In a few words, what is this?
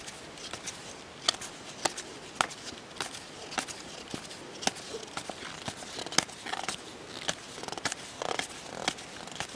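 trading cards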